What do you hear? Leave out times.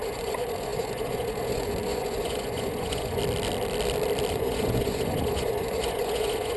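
Steady wind and road noise on a bicycle-mounted camera riding in traffic.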